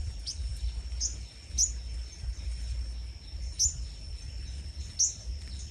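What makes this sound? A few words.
bird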